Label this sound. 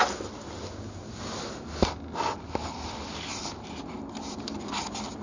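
paper rustling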